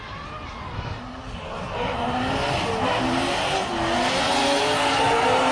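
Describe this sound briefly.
Two drift cars in a tandem run, their engines revving up and down again and again over screeching tyres, growing louder as they come closer.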